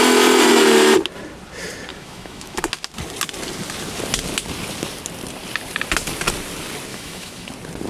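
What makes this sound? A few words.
power saw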